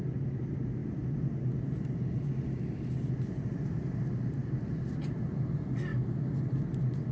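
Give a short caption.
Steady low cabin noise of an Airbus A330-900neo in flight, heard at a window seat: the Rolls-Royce Trent 7000 engines and the airflow.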